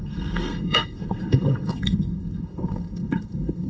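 Close-up chewing and mouth sounds with soft scattered clicks of a knife and fork. About a second in, one sharp, ringing clink of cutlery against the plate.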